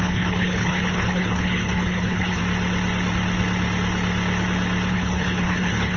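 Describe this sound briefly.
Crane truck's engine running steadily at a constant idle, a low even hum, while the crane holds a pool shell.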